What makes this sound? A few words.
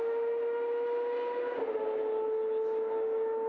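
race car engine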